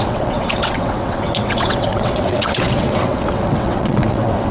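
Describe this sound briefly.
A hooked channel catfish thrashing at the water's surface beside an aluminium boat.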